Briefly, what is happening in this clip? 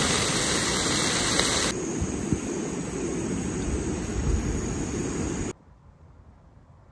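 Small backpacking gas stove burning under a cooking pot.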